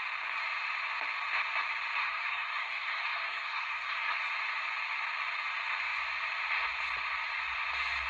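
Sony ICF-2001D receiver's speaker giving out a steady hiss of airband static while it scans with no station found and no aerial up, with a few faint ticks.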